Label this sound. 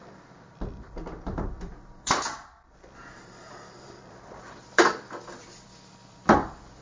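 nail gun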